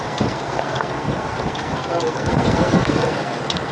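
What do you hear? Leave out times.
Wind buffeting the microphone over choppy water washing against a boat's hull.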